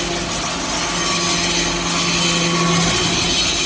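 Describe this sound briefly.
Hydraulic briquetting press for metal chips running: a steady hum from its hydraulic pump and motor under a dense, even mechanical noise.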